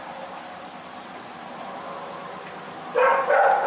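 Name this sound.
dog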